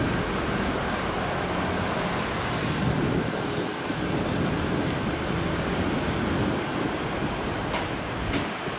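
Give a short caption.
Street traffic noise.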